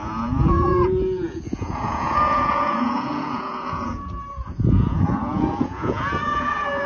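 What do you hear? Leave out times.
A yard full of Santa Gertrudis-cross calves mooing, several calls overlapping and following one another almost without a break, with a few short lulls.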